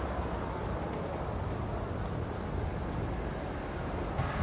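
Helicopter rotor and engine noise: a steady low rumble.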